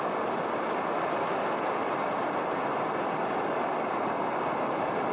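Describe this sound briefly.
Steady, muffled water noise heard from inside an underwater camera's waterproof housing, an even rush with no distinct events.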